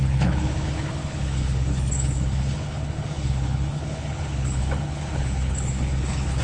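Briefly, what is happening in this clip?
CAT 307E2 mini excavator's diesel engine running steadily under digging work, its note dipping and rising a few times. Frequent short knocks and clanks are scattered through it.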